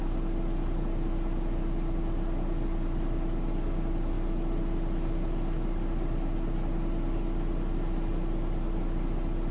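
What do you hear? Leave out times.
MAN NL202 city bus's D08 diesel engine running steadily, its hum holding one unchanging pitch throughout.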